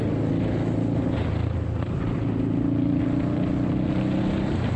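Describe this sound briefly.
Motorcycle engine running at highway speed, its pitch climbing slowly and dropping back several times as the throttle and gears change.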